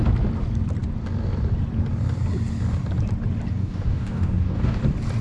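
A boat motor running steadily, with wind buffeting the microphone.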